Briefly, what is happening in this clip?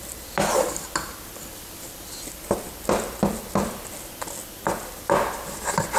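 Wooden spoon stirring melting marshmallows in a metal pot, heard as faint, irregular knocks and short scrapes of the spoon against the pot.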